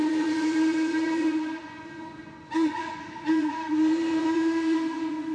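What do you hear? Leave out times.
Steam locomotive whistle of C&O 1309 blowing two long blasts, one short and one long, the grade-crossing signal. The whistle's pitch sags as each long blast closes off, and steam hiss sounds underneath.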